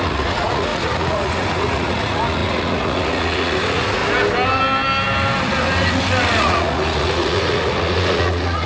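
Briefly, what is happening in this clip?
Engines of several demolition derby cars running loudly at once in the arena, a continuous low mechanical din.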